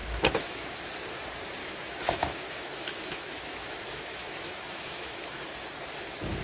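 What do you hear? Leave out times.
Trading cards being handled and laid down on a wooden table.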